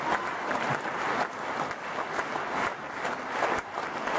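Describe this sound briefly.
Theatre audience applauding: many hands clapping densely and steadily.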